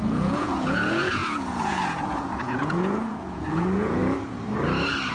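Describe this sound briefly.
Corvette V8s doing donuts.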